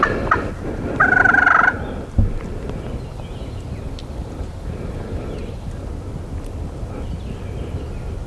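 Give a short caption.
Wild turkey gobbling.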